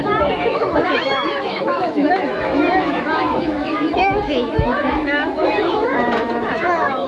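Many kindergarten children talking and chattering over one another at once, with a brief low thump about four and a half seconds in.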